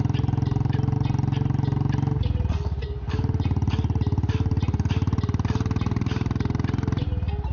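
Motorcycle engine running while the bike is ridden, its exhaust pulsing steadily. The engine note dips briefly about two and a half seconds in and again near the end.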